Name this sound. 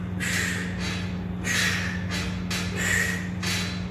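breathing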